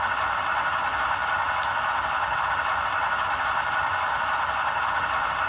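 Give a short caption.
Model Union Pacific diesel locomotive idling on its sound decoder: a steady diesel idle sound, thin and mid-pitched with little bass, coming from the model's built-in speaker.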